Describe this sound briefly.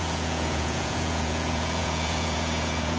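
Timberking hydraulic band sawmill running steadily as its band blade cuts along a log.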